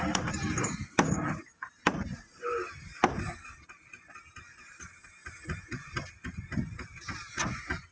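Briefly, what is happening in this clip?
Irregular sharp knocks and metal clanks with squeaks, from hand tools and chain hoists being worked against the planking of a wooden boat hull.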